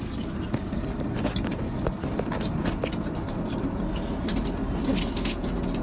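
Steady low rumble of a van's cabin, with scattered light rustles and clicks of food packaging being handled and one sharp click about two seconds in.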